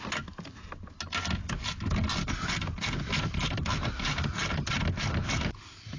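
Hand tool backing out an 8 mm bolt under a dashboard: a run of quick, uneven clicks and scrapes over a low rumble, dropping off briefly about five seconds in before the clicking resumes.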